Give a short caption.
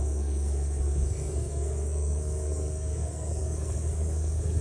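A passing sightseeing boat's engine: a steady low drone with a fainter, even hum above it.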